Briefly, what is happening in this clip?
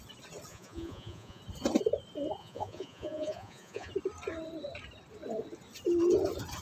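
A flock of domestic pigeons cooing, many short low coos overlapping.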